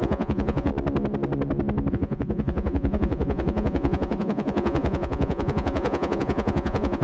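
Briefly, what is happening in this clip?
Helicopter running, with steady, rapid rotor-blade chop over a low steady hum.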